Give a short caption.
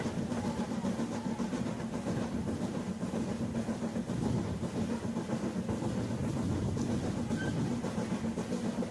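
Passenger train rolling along, heard from on board as a steady low rumble of wheels and cars.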